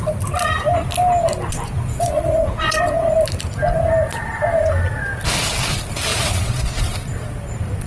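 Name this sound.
chicken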